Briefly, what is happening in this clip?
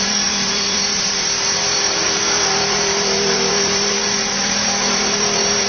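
E-Sky Belt-CP electric RC helicopter flying, a steady high motor whine over a lower rotor hum that comes and goes. It starts abruptly just after the opening.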